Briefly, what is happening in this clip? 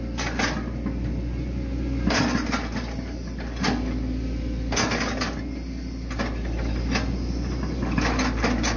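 Hitachi Zaxis 110 excavator's diesel engine running steadily while the hydraulic arm works the bucket, with irregular clicks and knocks coming in clusters as the bucket presses and smooths wet mud.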